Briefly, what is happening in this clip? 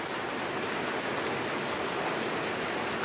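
Steady hiss of falling rain.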